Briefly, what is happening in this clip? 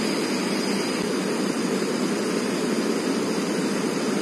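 Steady rushing of a fast-flowing small river, an even, unbroken roar of water.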